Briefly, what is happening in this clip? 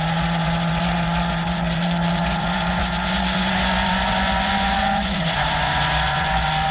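Caterham Seven's 2.3-litre four-cylinder Ford Duratec engine running hard at racing speed.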